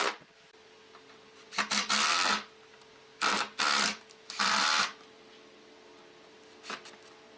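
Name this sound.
impact driver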